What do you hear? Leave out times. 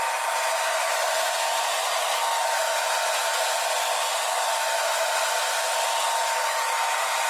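Handheld hair dryer blowing steadily, a rush of air with a thin steady whine above it. The level swells slightly now and then.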